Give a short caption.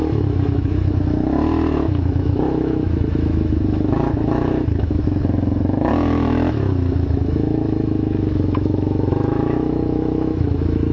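A rebuilt ATV's engine running hard on a rough dirt trail. The engine note rises and falls with the throttle, and the quad's frame rattles and knocks over the bumps.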